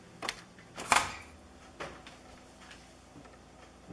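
Camera being handled and set in place: a few sharp knocks and clicks, the loudest about a second in, with fainter ticks after, over a low steady hum.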